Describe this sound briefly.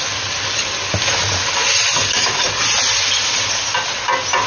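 Mutton, tomato and spice masala sizzling in a stainless steel pot as a steel ladle stirs in yogurt.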